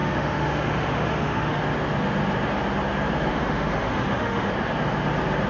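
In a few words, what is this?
train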